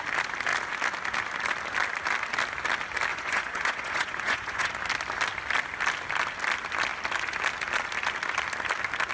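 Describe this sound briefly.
A large theatre audience applauding: dense, sustained clapping from many hands that holds steady throughout.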